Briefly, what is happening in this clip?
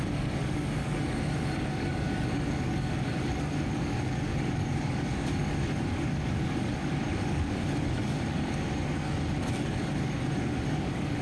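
Cabin noise of a Boeing 787-10 airliner taxiing.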